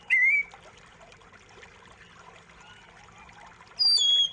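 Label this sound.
magpie-robin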